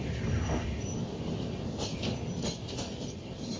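Running noise of a train of Indian Railways LHB passenger coaches: a steady rumble of wheels on track. Several sharp clicks come through in the second half, as wheels pass over rail joints.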